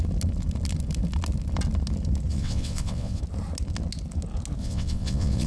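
Steady low rumble with irregular sharp crackles and clicks scattered through it.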